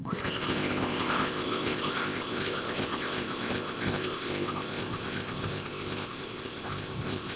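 Electric hand mixer switching on just after the start and running steadily, its wire beaters whisking egg whites in a stainless steel bowl, with scattered clicks throughout. The whites are at the frothy first stage of whipping.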